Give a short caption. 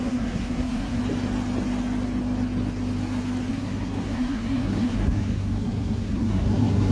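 Riverboat engine running with a steady low drone and hum, heard from on board over the hiss of rushing water and wind.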